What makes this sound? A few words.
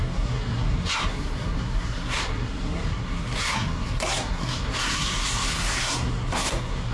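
drywall knife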